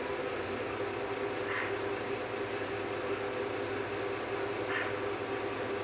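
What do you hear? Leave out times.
Mercedes-Benz Citaro city bus idling at a standstill, heard from inside the cabin.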